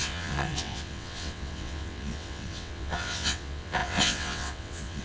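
A hand kneading mashed pumpkin and glutinous rice flour into dough in a stainless steel bowl: irregular rubbing and light knocks against the bowl's metal side, strongest about three and four seconds in, over a steady low hum.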